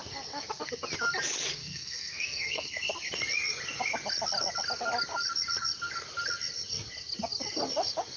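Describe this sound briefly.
Free-ranging chickens clucking and calling over a steady, high, pulsing chorus of insects.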